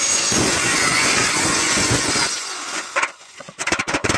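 Angle grinder running against the steel hinge weld on a galvanized tube gate frame, fading out after about two and a half seconds. A quick series of hammer blows on the steel hinge follows, knocking the cut hinge loose.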